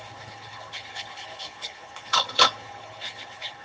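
Watercolor paintbrush dabbing and stroking water onto textured watercolor paper: soft scratchy brush sounds, with two sharper taps a little past halfway.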